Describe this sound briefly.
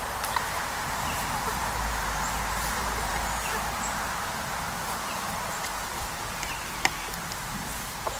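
A flock of German bush chickens (Deutsches Buschhuhn, a bantam breed) foraging, with faint scattered calls and a few sharp clicks, over a low steady rumble.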